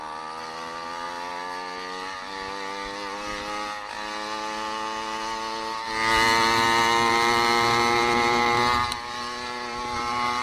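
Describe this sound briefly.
Small engine of a motorized bicycle running under way.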